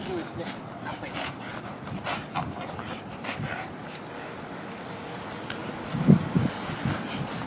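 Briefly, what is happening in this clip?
Dogs moving about in snow: scattered short crunching steps.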